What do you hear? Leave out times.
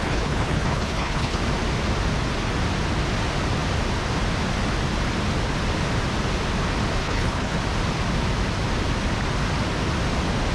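River water pouring out of a dam's open gate bay and crashing into churning whitewater below: a loud, steady rushing roar that doesn't let up.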